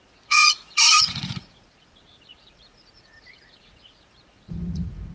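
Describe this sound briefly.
Male green pheasant crowing.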